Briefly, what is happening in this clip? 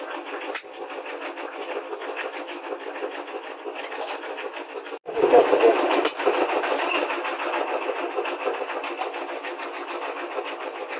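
Hammer working hot rebar prongs on a steel anvil with a rapid clattering.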